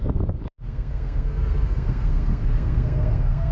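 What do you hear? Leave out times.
Wind buffeting the microphone over the low road rumble of a moving vehicle.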